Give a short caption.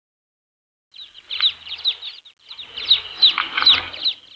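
Wild ducklings peeping.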